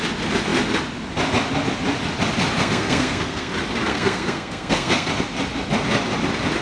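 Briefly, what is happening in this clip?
Autorack freight cars rolling past: a steady loud rumble and clatter of steel wheels on the rails.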